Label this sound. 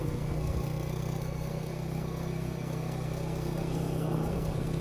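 motorcycle engine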